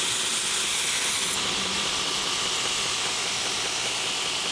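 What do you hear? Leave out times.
A 2x72 belt grinder running a 100-grit ceramic belt, with a steel knife blade held against the belt over a soft-backed platen.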